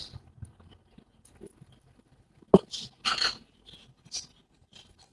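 Glass serving bowl being covered with a glass lid over a live smoking coal for coal-smoking (dhungar). There are scattered small clicks, one sharp glassy knock a little past halfway, then a few short hisses.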